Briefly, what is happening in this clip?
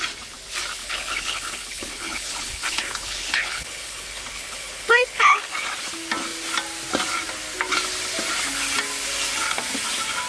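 Curry paste sizzling as it fries in an aluminium pot, with a metal ladle stirring and scraping against the pot.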